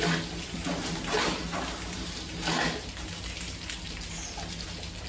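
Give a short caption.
Rats scrabbling over a glass tank trap and its wire-mesh lid: scattered light clicks and knocks of claws and bodies on glass and metal, over a steady low background hum.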